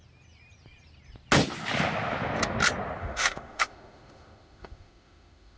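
A single shot from a Mosin-Nagant M38 carbine in 7.62×54R: a sharp crack about a second in that echoes away over about two seconds. Four quick metallic clicks follow as the bolt is worked to eject the spent case and chamber the next round.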